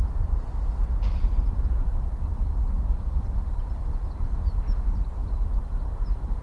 Old Sarum Airfield, Salisbury, UK - 033 Old Sarum Airfield
February 2017